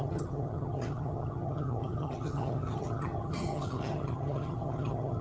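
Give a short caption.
Close-miked chewing and wet mouth sounds of someone eating squid and rice, with many small clicks and smacks, over a steady low hum.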